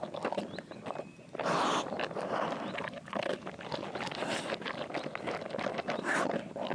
Court-St.-Étienne, Belgique - Dog eating
In the all-animals-eating collection, this is the time of the dog. On a bright sunday morning, Bingo the dog eats its food. It makes a lot of cronch-cronch, but also some pffff and burp... I have to precise this dog is completely crazed !